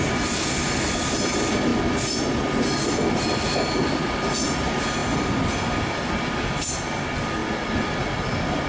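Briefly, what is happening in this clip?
Class 390 Pendolino electric trains running slowly over curved pointwork, wheels squealing on the curves.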